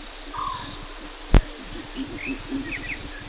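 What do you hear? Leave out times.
Night ambience in the African bush.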